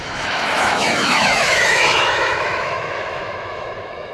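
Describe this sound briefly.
Radio-controlled scale model Fouga Magister (Tzukit) jet flying past, its engine whining.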